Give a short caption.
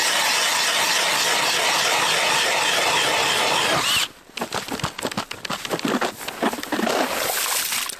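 Cordless drill driving a hand ice auger, boring through lake ice with a steady grinding whine.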